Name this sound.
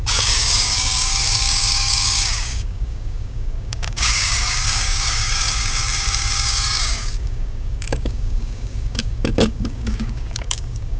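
electric screwdriver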